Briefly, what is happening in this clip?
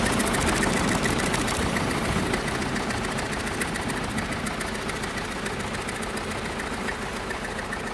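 Diesel engine of an ESU2A narrow-gauge self-propelled power station railcar running as the railcar approaches and passes.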